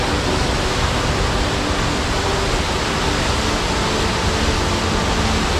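Steady rushing of a tall waterfall plunging into a rocky stream.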